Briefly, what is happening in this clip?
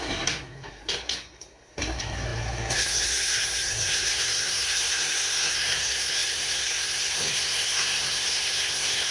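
Table saw cutting a wood-grain laminated particleboard sheet.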